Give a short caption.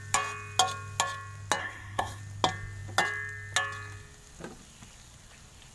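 Metal spatula scraping and clanking against a metal kadai as masala-coated mutton liver is stir-fried in oil with browned onions, over a steady sizzle.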